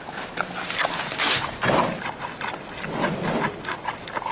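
Hamadryas baboon feeding on a leafy branch: irregular rustling and crackling of leaves and twigs, with chewing.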